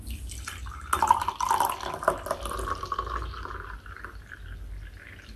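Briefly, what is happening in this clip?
Tea poured from a glazed teapot into a cup.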